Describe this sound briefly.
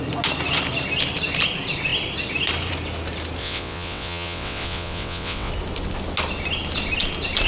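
Songbirds singing in short, repeated phrases.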